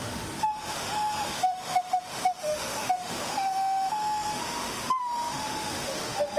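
Steam calliope playing a tune: steam whistles sounding single notes one after another, some short and some held, over a steady hiss of steam.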